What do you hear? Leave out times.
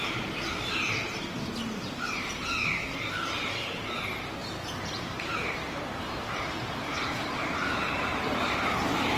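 Many birds calling, a dense stream of short, repeated chirps and squawks, over a steady background hiss.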